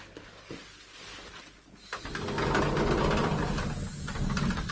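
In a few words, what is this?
door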